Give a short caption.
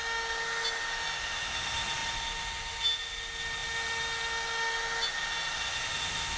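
CNC router spindle with a small end mill cutting a profile groove into a wooden board: a steady high whine.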